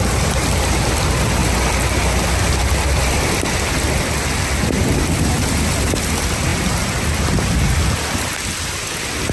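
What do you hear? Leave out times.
Heavy downpour pouring onto a flooded street, with scattered sharp taps of drops.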